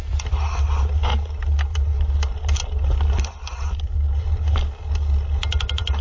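Mountain bike rolling over rough dirt and concrete trail, heard from a handlebar-mounted camera. Wind and vibration make a steady low rumble on the microphone, mixed with knocks and rattles from the tyres and bike over the bumps. A short run of rapid ticks comes about five seconds in.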